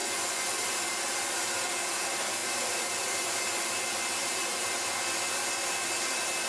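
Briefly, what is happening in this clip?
Steady machinery noise from a processing floor: electric motors on the mixing tanks and other plant running. It is a constant whir with several steady tones in it and never changes.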